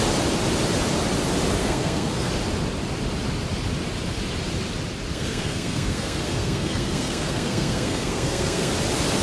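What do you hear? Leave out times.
Ocean surf breaking.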